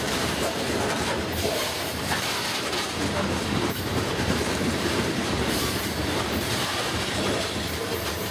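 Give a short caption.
Freight train of covered hopper grain cars passing close by, steel wheels rolling over the rails with a steady rumble and clatter.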